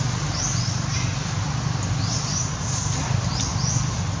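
Short, high-pitched rising animal chirps, repeated every half second or so, over a steady low hum and hiss.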